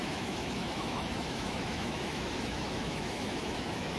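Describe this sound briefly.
Storm wind and heavy rain beating against a giant hangar-style factory door, heard from inside as a steady, loud rush of noise.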